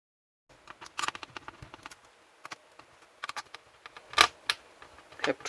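Silence for a moment, then scattered small sharp clicks and taps from fingers handling the plastic and metal parts of an opened Asus X555L laptop's chassis and motherboard, the loudest about four seconds in. A voice says "remove" at the very end.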